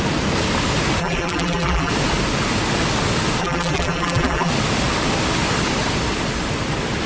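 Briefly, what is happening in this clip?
Small forest waterfall cascading over boulders into a pool: a steady, unbroken rush of falling water.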